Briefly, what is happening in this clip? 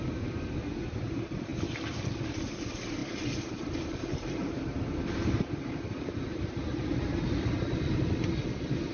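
A car driving slowly on a sandy dirt road, heard from inside the cabin as a steady low engine and tyre rumble.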